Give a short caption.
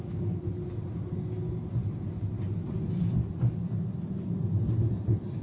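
A Brussels TNG low-floor tram in motion, heard from inside the passenger cabin. The wheels and running gear make a steady low rumble on the rails that swells a little now and then.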